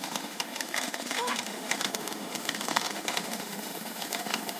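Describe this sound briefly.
Several Hexbug Nano vibrating robots buzzing as they run, their tiny vibration motors making a steady rattling hum. Many small clicks come from the bugs knocking against each other and the walls of a clear plastic hexagonal arena.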